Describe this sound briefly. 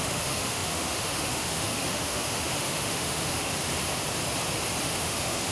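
Steady rush of flowing creek water, unchanging throughout.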